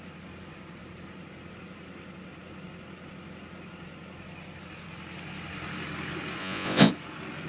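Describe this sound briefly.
Duramax V8 turbo-diesel idling steadily in a Hummer H1, heard around the truck's body.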